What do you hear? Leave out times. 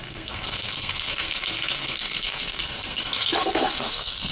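Steamed baby potatoes sizzling and crackling in hot oil with tempered mustard and cumin seeds in a nonstick pan.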